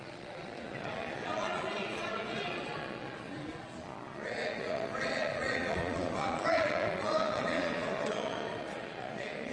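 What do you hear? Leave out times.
Echoing chatter of many voices in a large gymnasium, with an occasional thud and three high steady whistle blasts from a referee's whistle.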